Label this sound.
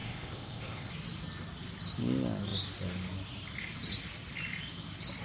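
bird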